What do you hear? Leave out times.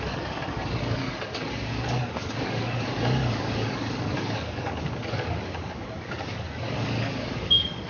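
Motorcycle under way in city traffic: the engine running with continuous road and wind noise.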